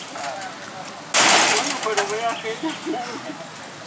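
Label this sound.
demolition blows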